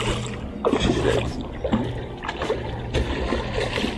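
Hooked snook thrashing at the surface beside the boat, water splashing several times at irregular intervals.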